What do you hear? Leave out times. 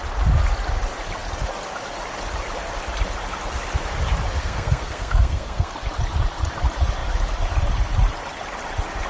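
Seashore ambience: a steady wash of water on stones.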